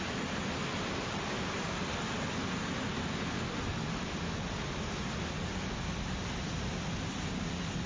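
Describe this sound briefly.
Freight train of swap-body and container wagons rolling past close by at speed: a steady, loud noise of wheels on rail.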